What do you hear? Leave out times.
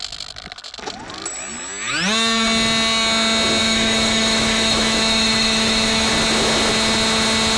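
Electric motor and propeller of an RC FPV plane, heard through its onboard camera.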